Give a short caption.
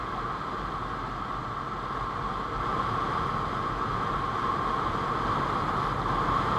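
Honda CBR600 F4i inline-four motorcycle running at road speed, heard under a steady rush of wind buffeting the camera microphone.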